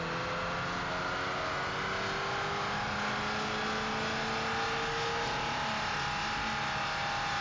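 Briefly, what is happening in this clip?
Swapped VW 2.0 TFSI four-cylinder with an upgraded TTE 485 turbocharger running at full load on a chassis dyno during a power measurement run.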